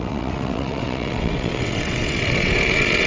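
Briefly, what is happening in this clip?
Portable electric tire inflator running steadily while pumping up a van tire that was aired down to 25 psi.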